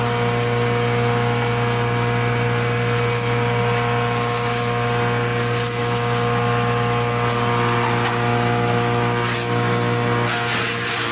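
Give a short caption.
Electric forage chopper running steadily.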